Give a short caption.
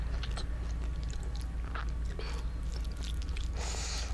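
Close-miked chewing and mouth sounds of someone eating rice and chicken curry by hand, with a handful of sharp smacks scattered through, over a steady low hum.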